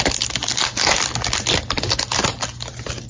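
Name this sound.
card pack wrapper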